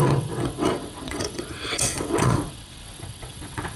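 Ethernet patch cables being handled and their plastic RJ45 plugs pushed into a network switch: a few scattered clicks and knocks, the sharpest about two seconds in, followed by a duller knock.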